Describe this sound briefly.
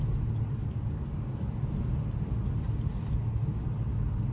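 Maruti four-cylinder petrol car heard from inside the cabin at high speed during a drag race: a steady low engine drone mixed with road and wind noise.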